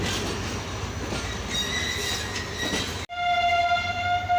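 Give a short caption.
A passenger train rolling out, heard from an open coach doorway: steady running noise with a low hum and wheel-on-rail sounds.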